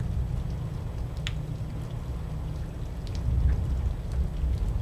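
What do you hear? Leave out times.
Steady rain falling, with scattered single drops ticking sharply close by over a low, steady rumble.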